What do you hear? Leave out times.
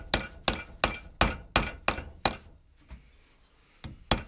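Hammer striking a strip of aluminum clamped in a bench vise, bending it over into a right-angle bend.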